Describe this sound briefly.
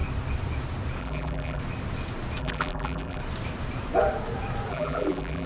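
Chickens calling around a backyard coop.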